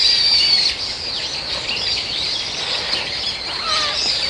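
Small birds chirping and twittering continuously in the background, a busy mix of short, high-pitched calls.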